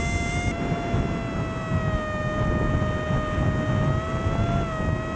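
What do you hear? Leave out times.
Brushless 2205 2300kv motor spinning a 5045 propeller in flight, a high steady whine that shifts slightly in pitch with the throttle, over wind rushing across the onboard camera's microphone.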